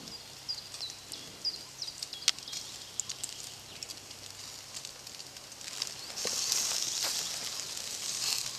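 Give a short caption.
Meat skewers sizzling over a charcoal grill.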